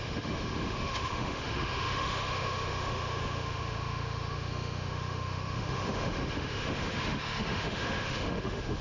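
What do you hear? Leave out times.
A motor vehicle running, a loud, steady, unbroken noise.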